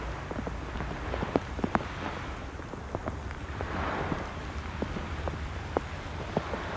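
Outdoor shoreline ambience: wind noise on the microphone over a steady hiss, with scattered small ticks and crackles throughout.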